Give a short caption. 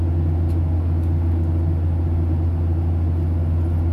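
Steady cabin drone of a Boeing 737-700 in flight, heard from a window seat by the wing: the CFM56-7B turbofan engines and the rush of air blend into an even, unchanging rumble with a strong low hum.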